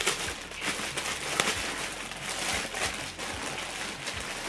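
Thin clear plastic polybag crinkling and rustling in a dense, irregular crackle as it is handled and a pair of folded cotton shorts is pulled out of it.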